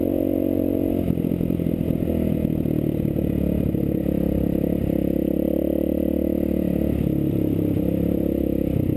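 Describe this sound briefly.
Enduro motorcycle engine running under way at speed on a cobblestone road, with clatter from the stones.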